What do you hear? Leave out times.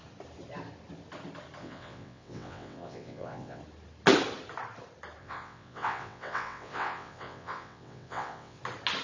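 Table tennis rallies: the ball clicks sharply off the paddles and bounces on the table in quick runs of hits.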